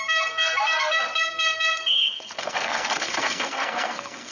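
A spectator's horn blows loudly for about two seconds, its pitch shifting partway through. After it stops, a downhill mountain bike's tyres scrub and skid through loose dirt on a turn.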